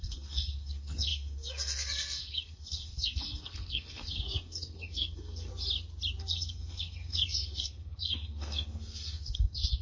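Small birds chirping continuously. A single loud bleat comes about a second in, and fainter bleats follow in the middle.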